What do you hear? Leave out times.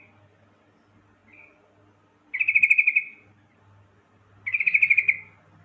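Yellow-vented bulbul calling.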